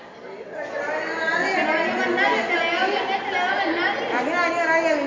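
Several people talking at once, their voices overlapping, rising to full level about half a second in.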